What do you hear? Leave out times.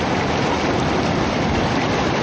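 Fast-flowing river current rushing steadily over a rocky bed.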